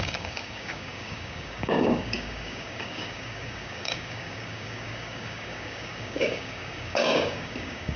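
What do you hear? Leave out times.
Irregular knocks and clinks of kitchen containers and utensils, a plastic basin and cookware handled while oyster mushrooms go into the soup pot.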